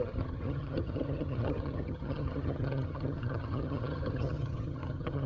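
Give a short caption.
Wind buffeting the microphone of a camera mounted on a mountain bike while it is ridden, a strong steady low rumble, with frequent small knocks and rattles from the bike.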